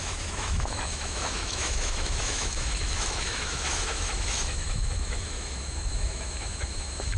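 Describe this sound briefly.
Footsteps rustling through prairie grass.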